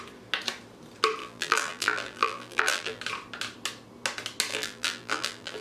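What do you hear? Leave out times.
A kitchen utensil knocking and scraping against a plastic blender jar and a bowl while blended vegetable paste is emptied out and mixed.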